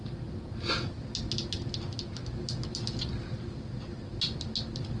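Fidget Cube being fidgeted in the hand: a short rasp about a second in, then a string of small sharp, irregular clicks from its buttons and switches.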